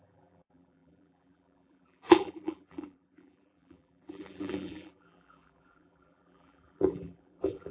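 An aluminium pot lid clanks down onto a large aluminium cooking pot, with a few lighter clinks after it. About two seconds later comes a scrape lasting about a second, and then two dull knocks near the end.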